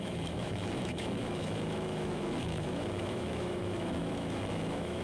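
Sand rail's engine running steadily under load as the buggy drives across the dunes.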